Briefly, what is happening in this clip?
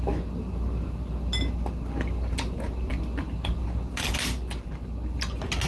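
Metal chopsticks clicking faintly against a ceramic bowl.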